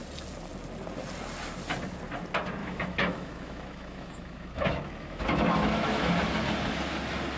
Nørgårdvej, Struer, Danimarca - Bulldozer machine working
Bulldozer machine working on a construction site
30 September 2022, 16:22